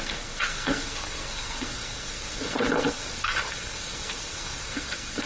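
Scattered clicks and knocks of an old wall telephone being handled: the receiver comes off its hook with a cluster of clicks about two and a half seconds in, followed by a few lighter clicks. Under them is the steady hiss and hum of an old film soundtrack.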